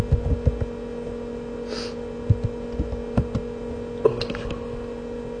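Computer keyboard keys clicking a few times, including the Enter key that runs a terminal command, over a steady electrical hum; a short hiss about two seconds in.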